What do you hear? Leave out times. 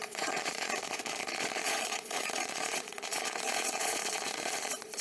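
MIG (gas metal arc) welding with .035 wire.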